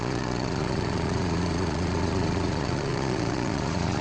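Honda HRX217HYA walk-behind mower's single-cylinder engine running steadily at its fast throttle setting, with the blade engaged and the blade-control bar held down by a Velcro strap.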